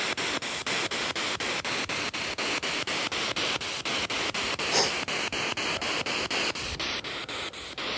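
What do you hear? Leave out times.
P-SB7 spirit box sweeping through radio stations: a steady hiss of static, chopped by fast, regular clicks as it jumps from station to station.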